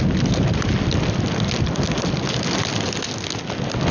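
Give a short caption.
Strong blizzard wind gusts buffeting the microphone.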